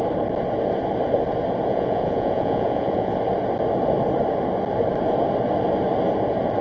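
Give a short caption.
Steady road and tyre noise inside a car cruising at highway speed, a low, even rushing sound.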